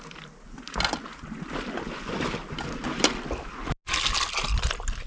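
Liquid sloshing and trickling, with a few light knocks, broken by a cut about four seconds in.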